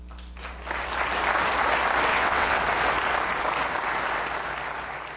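Audience applauding, starting about a second in and fading out at the end.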